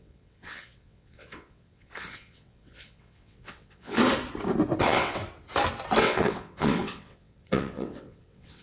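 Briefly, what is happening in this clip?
Hands handling soft modelling clay pieces and setting them into a glass dish: scattered soft taps, clicks and crackles.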